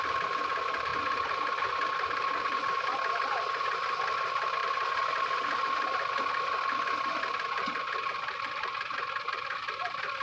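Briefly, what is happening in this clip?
Sonalika DI 45 RX tractor's diesel engine running under load with a steady high whine as its hydraulics tip the trolley up to unload soil.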